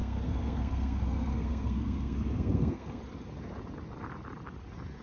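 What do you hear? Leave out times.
Power targa roof mechanism of a 2019 Porsche 911 Targa 4 GTS running through its opening cycle.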